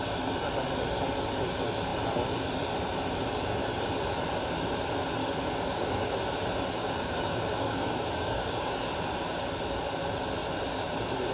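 Glassworking bench torch burning with a steady rushing noise, its flame heating a glass bottle.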